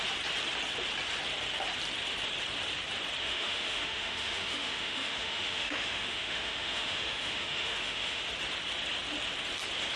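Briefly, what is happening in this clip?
Small cardboard gift boxes and a sweet wrapper being handled and folded: scattered light clicks and crinkles over a steady hiss.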